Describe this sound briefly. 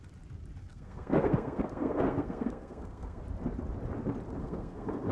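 Thunder rumbling over rain.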